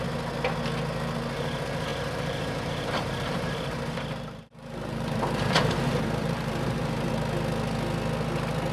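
Small electric gear motors of a homemade toy excavator and toy tractor running with a steady hum. A few sharp clicks come from the machines, the loudest near the end. The hum cuts out briefly a little before halfway, then starts again.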